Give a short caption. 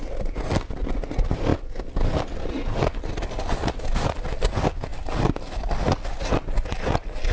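Chewing a mouthful of shaved ice: a loud, dense run of crisp crunches and crackles.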